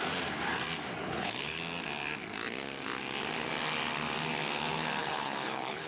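A pack of racing quad (ATV) engines running hard on a dirt oval, several engines at once, their pitch dipping and rising again about one and a half to two and a half seconds in as they go through a turn.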